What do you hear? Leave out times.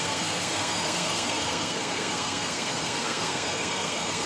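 Large band sawmill cutting lengthwise through a trembesi (rain tree) log.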